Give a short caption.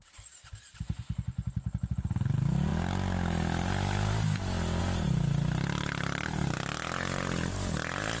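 Husaberg 450 single-cylinder four-stroke enduro engine starting.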